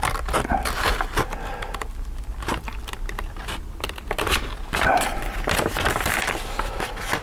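Scissors snipping through paper envelope stock, short cuts mixed with paper rustling. There is a quieter stretch in the middle before the snipping picks up again.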